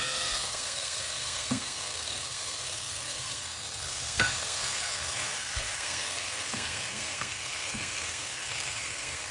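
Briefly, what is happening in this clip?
Pieces of lamb sizzling steadily as they fry in hot oil and butter in a non-stick frying pan.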